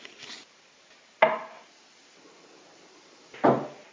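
Three sharp knocks with short decays, about one and a half seconds in, near the end and at the very end, from a vacuum cleaner being handled.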